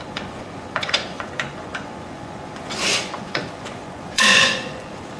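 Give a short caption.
Breaker bar and socket on a motorcycle's engine hanger bolt, clicking and clanking against the steel frame as the bolt is turned and the bar is repositioned. The clicks and knocks are scattered.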